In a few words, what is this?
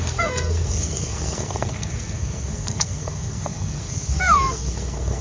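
animal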